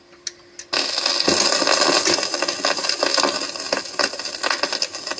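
Crackles and pops of record surface noise, starting abruptly about half a second in: the stylus of a Garrard Model 50 autochanger running in the lead-in groove of a seven-inch record. Before that there is only a faint steady hum.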